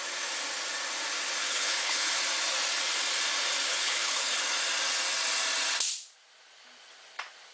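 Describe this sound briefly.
Oxy-acetylene flame on a Harris automatic torch handle with a welding tip, hissing.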